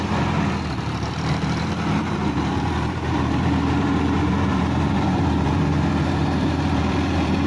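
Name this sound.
tractor engine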